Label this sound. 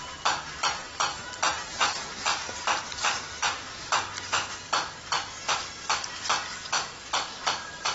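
golf ball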